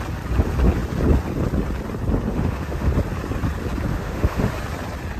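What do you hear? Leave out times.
Wind rushing over the microphone while skiing downhill, with gusty low buffeting.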